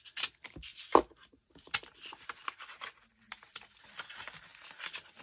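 Paper being folded and handled on a cutting mat, with light rustling, scraping and scattered ticks, and one sharp knock about a second in.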